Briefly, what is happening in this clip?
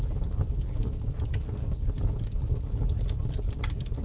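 Steady low rumbling noise with scattered light ticks and crackles over it, the background sound bed of a subliminal audio track.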